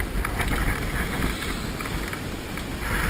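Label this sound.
wind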